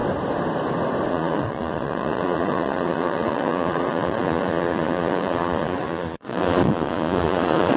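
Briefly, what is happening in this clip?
Ocean surf breaking and washing up the beach: a steady rush of waves.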